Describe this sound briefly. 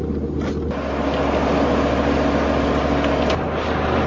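Heard from inside a moving car in heavy rain: a steady wash of rain and wet-road tyre noise over a low engine hum.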